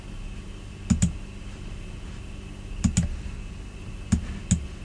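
Clicking at a computer: three pairs of quick clicks about a second and a half apart, over a faint steady hum.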